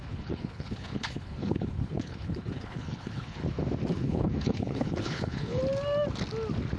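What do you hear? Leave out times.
Steady wind buffeting the microphone over the sound of water against a small boat at sea.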